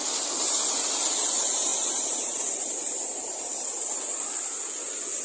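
Water pouring over a small concrete weir into a river pool, a steady rushing noise that eases slightly about halfway through.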